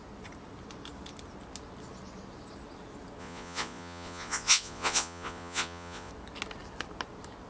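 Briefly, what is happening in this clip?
Stiff black vinyl wrap film crinkling and crackling as it is handled and pressed around a motorcycle fork tube: irregular sharp crackles in clusters.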